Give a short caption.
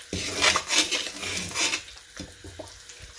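Spatula scraping and stirring semolina frying in oil in a stainless-steel karahi, in a series of short, uneven strokes.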